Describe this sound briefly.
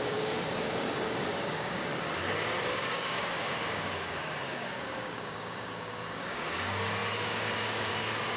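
2004 Chevrolet Trailblazer EXT's Vortec engine running.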